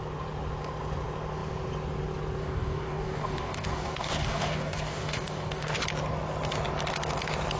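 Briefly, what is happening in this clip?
Tasmanian X-class diesel locomotive running steadily while shunting, a constant engine drone.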